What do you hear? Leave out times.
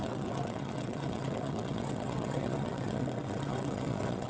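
V8 engine of a NASCAR Canadian Tire Series 2010 Ford Fusion stock car idling steadily and loudly.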